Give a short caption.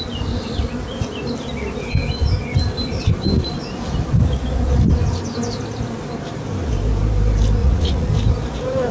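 Honeybees buzzing in a low steady hum on a brood frame lifted from the hive, with small clicks and scraping as a hive tool cuts open capped drone brood cells.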